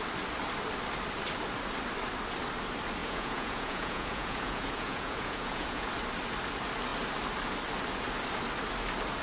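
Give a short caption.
Steady rain falling: an even, unbroken hiss of many drops, with faint ticks of single drops now and then.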